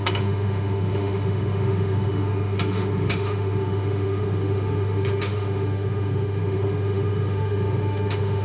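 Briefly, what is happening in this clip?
Metal spatula scraping and clinking against a stainless steel wok while shrimp, onion and scallions are stir-fried, in short scattered strikes. A steady hum with a constant tone runs underneath.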